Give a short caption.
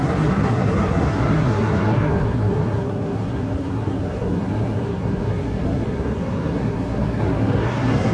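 Boeing B-17G's four Wright R-1820 Cyclone radial engines running at cruise, with rushing wind noise, heard from inside the fuselage.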